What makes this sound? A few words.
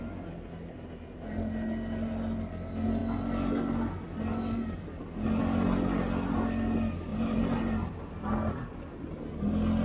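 ATV engine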